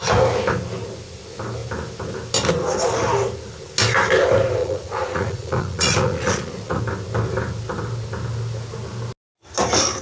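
Jackfruit seeds in water at a rolling boil in a steel pot, bubbling and crackling with scattered knocks, over a low steady hum. Near the end a steel slotted spoon clatters against the pot.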